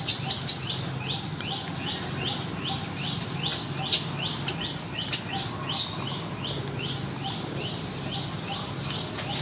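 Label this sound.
chirping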